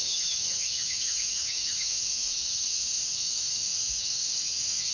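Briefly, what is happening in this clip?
Insects buzzing in a steady, high-pitched drone that pulses slightly.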